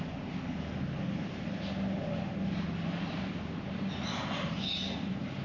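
A steady low mechanical drone with a hum running through it, with a short, brighter high sound about four and a half seconds in.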